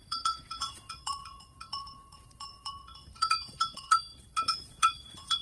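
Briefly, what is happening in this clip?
Small metal bell on a brown mountain sheep's neck ringing in quick, irregular strikes as the sheep moves its head.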